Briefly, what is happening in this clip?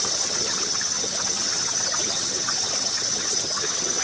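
Crickets chirring steadily at a high pitch over gently flowing, trickling water.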